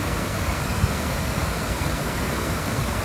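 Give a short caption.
Steady rushing of a wide, low curtain waterfall: many thin streams of spring water spilling down a rock wall into a pool, an even splashing noise that does not change.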